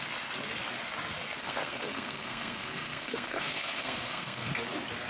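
Whole trout in a wire grill basket sizzling over hot charcoal as they are basted, with a few sharp pops. The sizzle grows louder for a moment about three and a half seconds in.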